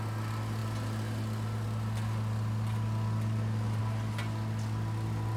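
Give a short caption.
Asphalt paver's diesel engine running steadily with a constant low hum, with scattered scrapes and clicks from asphalt rakes working the fresh mix.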